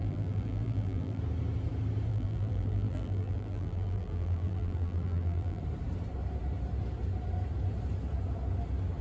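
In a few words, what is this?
bus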